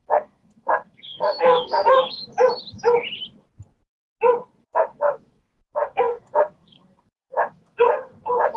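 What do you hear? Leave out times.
A dog barking repeatedly in quick runs of short barks.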